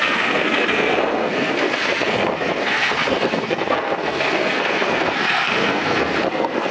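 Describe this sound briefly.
1990 Ford F350's 7.3-litre V8 diesel engine running steadily after start-up.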